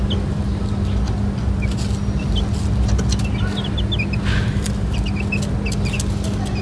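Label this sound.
chick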